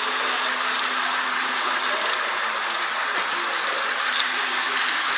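Steady rolling noise of an H0 scale model train, heard from the camera riding on it, with a light click about four seconds in.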